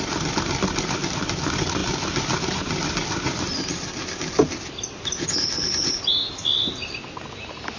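A garlic clove rubbed quickly up and down a stainless steel box grater, a fast rasping scrape of many short strokes that stops about five seconds in. A few short bird chirps follow.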